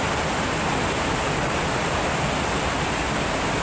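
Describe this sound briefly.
Steady, even rush of river water running over rocks.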